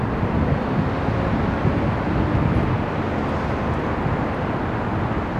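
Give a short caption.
Steady traffic noise from passing road vehicles, a continuous low rumble that swells slightly now and then.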